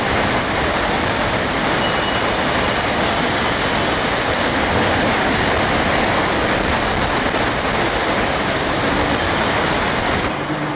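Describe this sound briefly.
Heavy rain pouring steadily, heard as a dense, even hiss.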